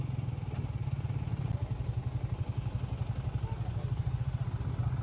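Truck engine running at idle nearby: a steady low rumble with fast, even pulsing.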